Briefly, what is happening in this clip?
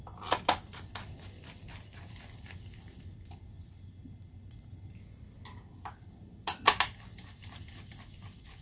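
Scattered clicks and knocks of a hand tool and parts against the opened projector's metal and plastic chassis as parts are set back into position, about seven in all.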